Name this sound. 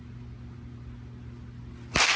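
baseball bat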